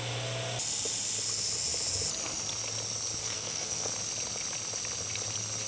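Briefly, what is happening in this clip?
Garden hose spray nozzle running water into the tiers of a styrofoam fountain: a steady hiss of spray with water trickling and splashing over the edges, a flow test of the unsealed tiers.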